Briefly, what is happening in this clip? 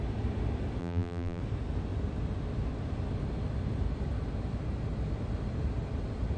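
Vehicle engine idling, a steady low rumble heard inside the cab.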